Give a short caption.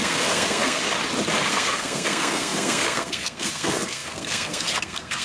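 Garden-hose spray nozzle shooting a jet of water into a plastic kiddie pool: a steady hiss and splash, broken briefly now and then as a dog bites and paws at the jet and splashes in the water.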